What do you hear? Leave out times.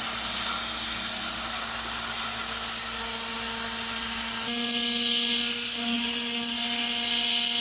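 CNC router spindle milling aluminum plate with an end mill: a steady high whine over a hissing cutting noise.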